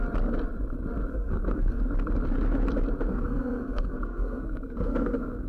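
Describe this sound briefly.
A mountain bike descending a rough dirt trail at speed: a loud, steady, muffled rumble of wind on the microphone and tyres on the ground, with many small knocks and rattles from the bike over stones and roots.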